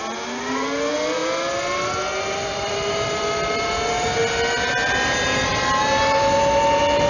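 72-volt E-Ride Pro SS 2.0 electric dirt bike accelerating hard on a top-speed run: the electric motor's whine climbs steadily in pitch as speed builds. Under it, a rush of wind and road noise grows louder.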